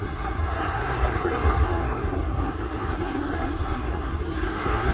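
Jet engines of a Boeing 747-8 freighter, its four GE GEnx turbofans, passing close on landing approach: steady jet engine noise with a held humming tone over a deep low rumble, swelling a little in the first couple of seconds.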